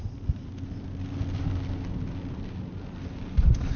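Low steady rumble with a faint even hum inside a car cabin. Near the end comes a short low thump as the phone is handled.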